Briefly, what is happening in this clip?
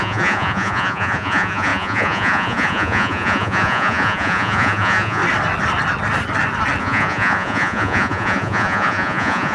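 A large flock of domestic ducks quacking all at once, a dense, continuous chorus of overlapping quacks with no pause.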